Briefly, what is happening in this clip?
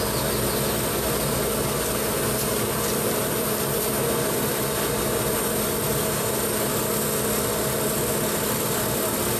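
Steady motor hum, a constant low drone with a few faint clicks over it.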